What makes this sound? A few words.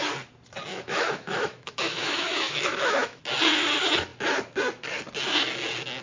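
packing tape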